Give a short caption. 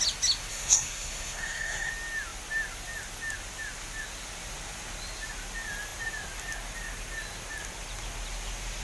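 A bird calling faintly over a low steady hiss.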